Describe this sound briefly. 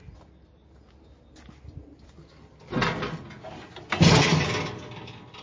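Engine cover of a Rammax trench roller being unlatched and lifted open.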